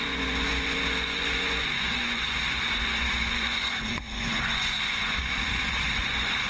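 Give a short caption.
Sportbike engine running at speed on a race track, heard from an onboard camera under heavy wind rush over the microphone.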